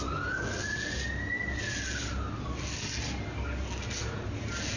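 Muhle R41 open-comb double-edge safety razor scraping lather and short stubble off a scalp, in short strokes about every half second.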